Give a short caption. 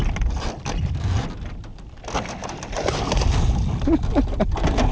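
Heavy wind rumble buffeting the microphone, with scattered knocks and clatter as a hooked bass is fought and netted beside a small aluminum boat.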